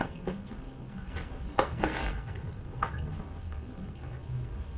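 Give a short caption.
A few sharp wooden knocks and clatters.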